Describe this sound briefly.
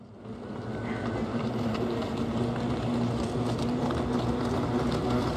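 Boat-racing hydroplanes' two-stroke outboard engines running at speed: a loud, steady drone.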